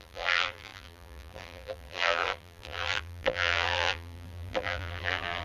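Notched trowel scraping tile adhesive across a plywood board in several short strokes, each a rasping sweep lasting about half a second.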